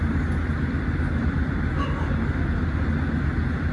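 Steady low background rumble, even throughout, with a faint light click about two seconds in.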